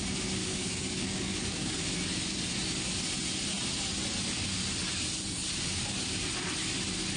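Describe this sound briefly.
Steady, loud rush of equipment cooling fans in a room of UPS and electrical panels, over a low electrical hum with a few steady tones.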